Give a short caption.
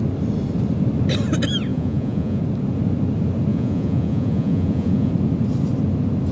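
Steady low drone of an airliner cabin in flight, with a few short noises on top.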